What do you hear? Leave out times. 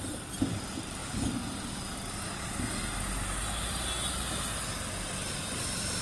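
Diesel trucks passing one after another on a hill climb, their engines droning low under load and swelling and fading as each goes by. A steady high whine runs over the top, and there are a couple of sharp clicks.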